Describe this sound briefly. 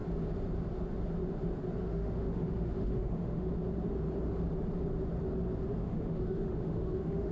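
Steady running noise of a car at expressway speed heard inside the cabin: an even hum with tyre and road noise.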